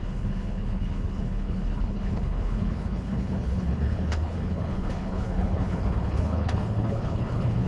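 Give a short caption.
Cabin noise inside an Embraer ERJ-145: a steady low rumble from its rear-mounted Rolls-Royce AE3007 turbofans and the airframe, growing slowly louder.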